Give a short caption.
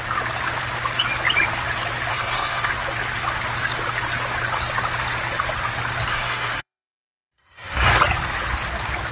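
Water trickling and splashing steadily down a small stacked-stone backyard waterfall.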